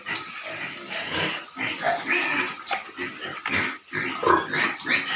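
Domestic fattening pigs grunting in their pen in short, irregular calls.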